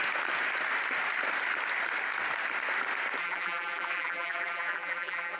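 Congregation applauding, many hands clapping together, fading out near the end.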